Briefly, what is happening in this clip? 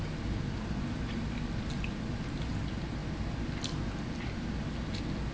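A steady low hum of room noise, with a few light clinks of a metal fork against a ceramic plate as noodles are twirled and eaten.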